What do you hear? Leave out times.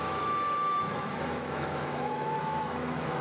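Loud live punk rock band: distorted electric guitars and drums playing without vocals.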